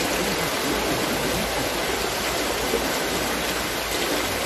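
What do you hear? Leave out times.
Steady splashing and rushing water from a turning wooden water-scooping wheel (Wasserschöpfrad), its buckets pouring water out as they come over the top.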